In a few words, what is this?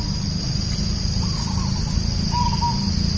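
birds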